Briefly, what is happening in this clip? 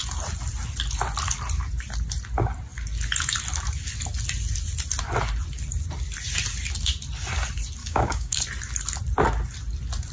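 Soaked oven-baked floral foam being crushed and squeezed by hand in a bowl of liquid: irregular wet crunching and squelching.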